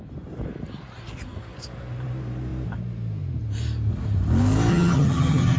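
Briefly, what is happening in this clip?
Honda Talon 1000R side-by-side's parallel-twin engine driving hard on dirt trails. The engine note climbs and drops over and over as the throttle is worked and it shifts, growing louder each time the machine comes close.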